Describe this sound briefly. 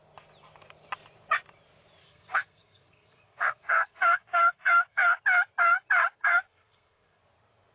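Wild turkeys calling: a few scattered short notes.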